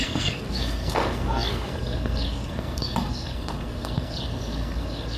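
A bird calling in short, high chirps, about two a second, over a low steady hum, with a few sharp clicks.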